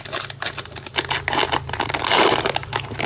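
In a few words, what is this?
card pack wrapper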